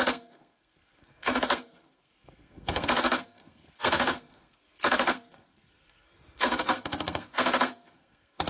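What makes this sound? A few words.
machine gun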